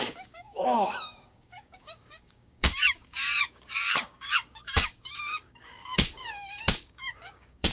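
A series of about ten sharp open-hand slaps, mixed with the high, squeaky chattering calls of a capuchin monkey.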